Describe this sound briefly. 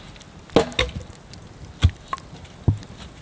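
Axe chopping into an upright wooden pole.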